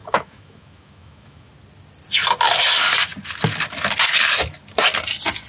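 Protective film being peeled off an acrylic panel. A couple of light clicks come first, then from about one and a half seconds in there are long rasping tearing pulls, the first the loudest, followed by several shorter ones.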